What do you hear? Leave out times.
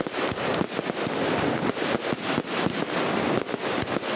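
Fireworks display.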